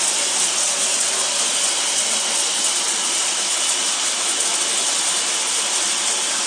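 Hot shower running behind the curtain: a steady, even hiss of water spray.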